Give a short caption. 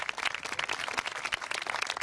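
Audience applauding, many hands clapping in a dense, steady patter, just after a dance tune ends.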